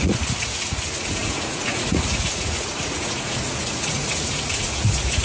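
Hurricane wind and rain rushing steadily, with a few low thumps of gusts hitting the microphone: about a third of a second in, around two seconds, and near the end.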